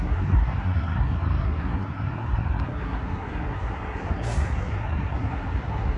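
Steady low outdoor background rumble, with a brief faint high hiss about four and a half seconds in.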